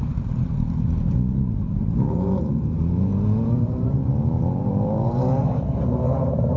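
Motorcycle engine accelerating. Its pitch dips briefly about two and a half seconds in, then climbs steadily for several seconds.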